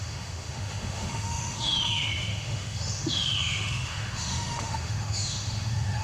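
Bird calling with a series of high, falling chirps: two longer ones, then shorter paired notes about once a second. A steady low rumble lies underneath.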